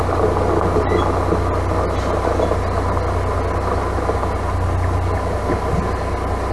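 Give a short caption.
Heavy diesel engine running steadily at low revs while a tipper truck reverses, with a few faint light knocks.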